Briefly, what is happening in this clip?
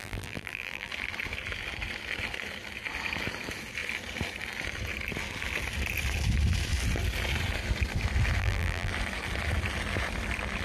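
Bicycle rolling along a park path.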